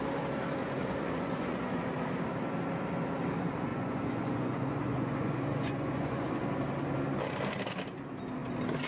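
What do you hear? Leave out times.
A tractor-mounted twin-head forestry flail mower running, its spinning flail heads chopping through brush and young shrubs with a dense, steady splintering noise over the tractor's engine.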